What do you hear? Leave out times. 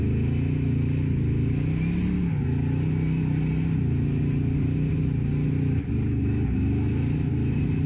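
Supercharged Oldsmobile Cutlass engine held at high revs during donuts, its pitch wavering up and down, over a steady hiss of tyre noise.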